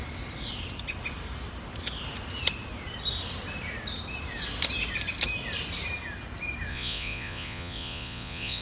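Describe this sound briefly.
Songbirds chirping faintly.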